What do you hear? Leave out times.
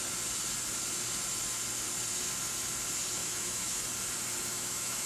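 Oxy-acetylene cutting torch on a Victor track cutter giving a loud, steady hiss as its oxygen jet cuts through quarter-inch steel plate.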